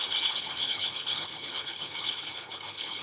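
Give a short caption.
Abrasive cloth rubbing against a brass handle spinning in a Myford lathe, a steady sanding hiss over the lathe's faint hum.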